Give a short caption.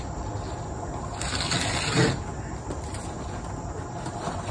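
Hands rubbing and pressing foam padding against the pool steps.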